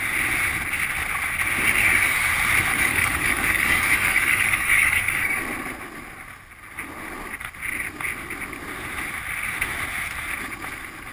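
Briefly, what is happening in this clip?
Skis hissing and scraping over packed snow at speed, with wind rushing over the camera microphone.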